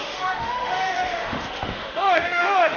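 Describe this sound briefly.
Boxing in the ring: sharp thuds of gloved punches and boxers' feet on the canvas, under men shouting from ringside.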